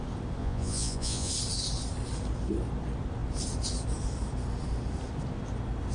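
An ink-loaded East Asian brush sweeping across paper in long strokes, painting orchid leaves: a soft, hissing brush-on-paper sound. The longest stroke runs from about one to two and a half seconds in, with shorter strokes around three and a half seconds and near the end.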